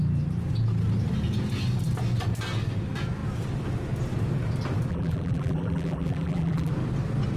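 Clinks, taps and scrapes of metal cooking utensils against a wok and bowls at a street food stall, over a steady low rumble.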